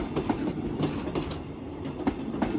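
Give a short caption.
KAI Bandara airport electric train rolling past close by, its wheels clicking and clattering over the rail joints.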